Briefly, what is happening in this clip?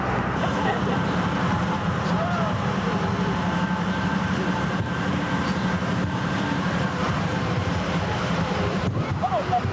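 Tractor engine running steadily as it tows a passenger trailer, heard from on the trailer.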